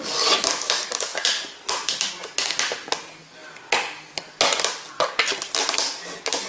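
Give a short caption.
Repeated clicks, taps and rustling of kitchen containers and utensils being handled on a worktop, in quick irregular runs with brief pauses.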